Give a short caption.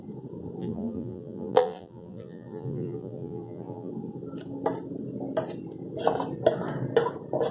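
Steel spoon stirring and clinking in a steel pan over a steady hum.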